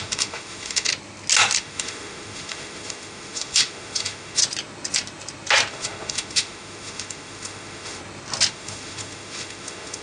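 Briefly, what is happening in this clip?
Irregular clicks and clacks of hard objects being handled and set down, with a few louder knocks.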